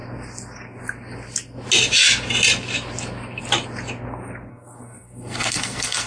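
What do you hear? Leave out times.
Metal forks clinking and scraping against opened sardine tins and a plate, in scattered sharp clicks.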